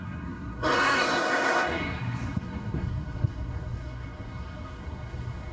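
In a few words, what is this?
train horn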